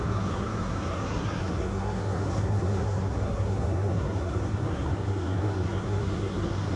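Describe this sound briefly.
Vardhman VCH-2200 track combine harvester running steadily under load as it cuts paddy.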